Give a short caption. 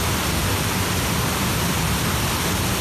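Steady, even rush of flowing water, unchanging throughout.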